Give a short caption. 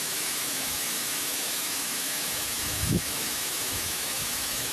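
Compressed-air spray gun with a siphon-feed cup, hissing steadily as it sprays finish.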